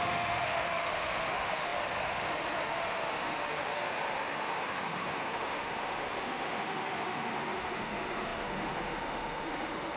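Twin-turbo Dodge Challenger R/T's Hemi V8 running on a chassis dynamometer as the run winds down after a pull. A steady, loud rush of noise is heard, with a high thin whine that slowly falls in pitch.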